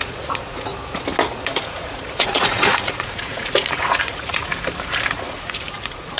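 A pot lid lifted and a spatula stirring chunks of eggplant and beef in a large aluminium pot, with scattered knocks and scrapes against the pot, the loudest about a second in.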